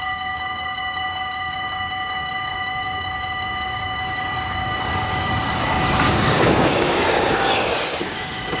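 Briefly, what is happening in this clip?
Warning bells of a Dutch automatic half-barrier level crossing ringing rapidly and steadily while the barriers are down.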